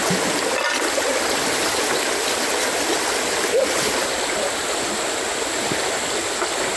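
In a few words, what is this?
running water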